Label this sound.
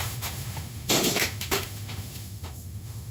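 paper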